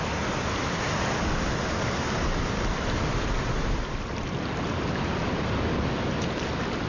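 Surf washing up a shallow sandy beach: a steady hiss of breaking waves and spreading foam, with a few faint clicks near the end.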